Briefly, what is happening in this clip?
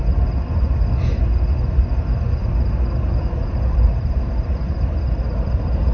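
Double-stack container freight train rolling past, a steady low rumble of wheels on rail.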